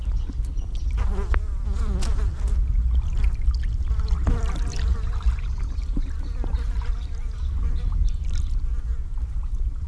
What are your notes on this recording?
dead fish on a coast. two contact mics under the corpse and two omnis above it...the feast of the flies